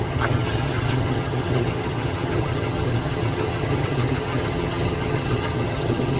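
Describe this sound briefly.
TIG welding arc on a steel engine-mount bracket.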